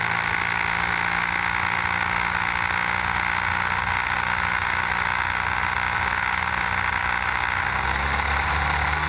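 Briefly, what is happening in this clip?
Desert Aircraft DA-150 twin-cylinder two-stroke petrol engine of a large-scale RC aerobatic plane, heard close up from an onboard camera, running loud with its propeller.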